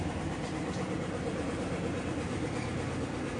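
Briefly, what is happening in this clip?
Steady mechanical rumble with a fast rattling flutter, a machine running throughout, with a few faint light clicks on top.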